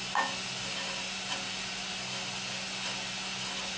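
A purple PLA 3D-printed vase set down on a printer's blue print bed: one sharp tap about a third of a second in and a faint tick about a second later, over a steady low hum.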